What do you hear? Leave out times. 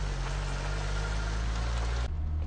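Niva off-roader's engine running as it drives along a dirt track, a steady low drone.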